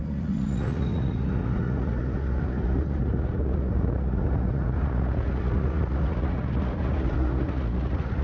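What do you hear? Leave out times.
Yamaha R15 motorcycle ridden through city traffic: steady single-cylinder engine and wind noise.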